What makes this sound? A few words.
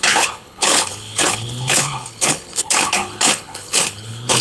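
striking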